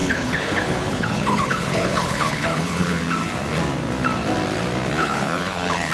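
Motocross dirt bike engines revving hard, several at once, their pitch climbing and dropping over and over as the riders accelerate and shift.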